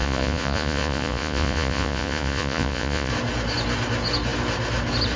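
Steady low hum of outdoor background noise with a few faint, short high chirps.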